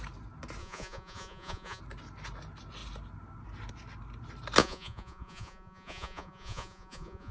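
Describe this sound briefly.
Hands handling packaging and small gadgets: scattered clicks, taps and rustling.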